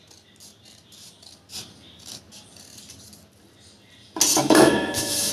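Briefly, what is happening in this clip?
Tailor's shears snipping through a paper pattern with quiet ticks.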